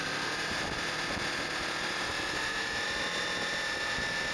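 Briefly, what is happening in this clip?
Honda VFR800 sport-touring motorcycle's V4 engine running under way, its pitch slowly rising and falling with the revs, over a steady rush of wind noise.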